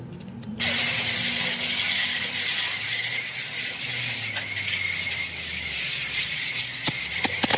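A jet of rinse water switched on about half a second in, hissing steadily as it sprays onto the finned coils and compressor inside an AC condensing unit.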